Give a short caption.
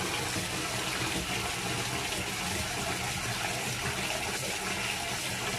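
Water running steadily from a wall-mounted faucet into a metal tin can, filling it.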